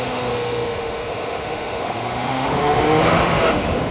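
Kawasaki ZZR600 motorcycle's inline-four engine, heard faintly, its pitch easing down and then climbing from about two and a half seconds in as the bike accelerates.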